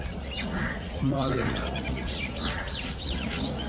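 Small birds chirping repeatedly in short arching calls, with a brief vocal sound from a man about a second in, over a steady low hum.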